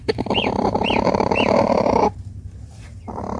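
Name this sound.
gosling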